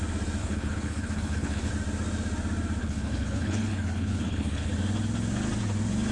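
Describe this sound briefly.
ATV engine heard close from a camera on the machine, its pitch rising and falling over and over as the throttle is opened and eased off, with a few brief knocks from the ride.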